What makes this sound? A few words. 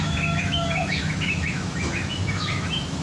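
bird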